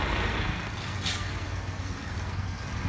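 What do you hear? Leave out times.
Street noise outdoors: a steady low rumble of road traffic.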